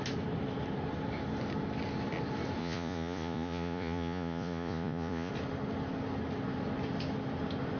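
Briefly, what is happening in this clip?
Cabin noise inside a moving bus cruising steadily: an even rush of engine and road noise with a steady hum and a few faint scattered rattles.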